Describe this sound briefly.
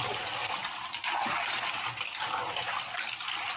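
Icy water sloshing and splashing in a water-filled chest freezer, with ice chunks clinking and knocking together as they are stirred by hand and broken up with a claw hammer.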